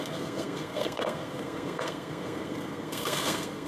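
Potting soil being picked and crumbled off a plant's root ball over a plastic tub: a few sharp little taps of soil landing, then a brief rustle.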